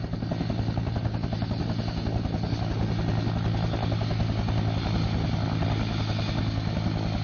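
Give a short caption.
Bell Huey-type military helicopter running on the ground with its main rotor turning: a loud, steady rotor beat over a thin, steady high turbine whine.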